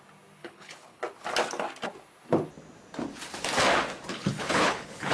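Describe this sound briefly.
Handling noise as objects are rummaged through and moved.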